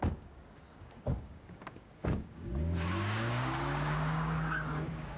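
Car doors slamming shut three times, about a second apart. Then the car's engine starts with a rising note and runs hard as the car pulls away fast, with a loud hiss of tyre noise.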